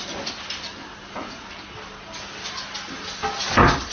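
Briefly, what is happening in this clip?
Frameless glass window panels handled on their track: a knock.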